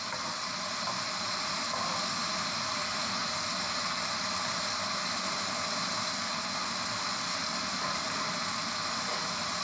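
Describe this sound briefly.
Spring-onion stalks, potato and shrimp sizzling steadily in a frying pan.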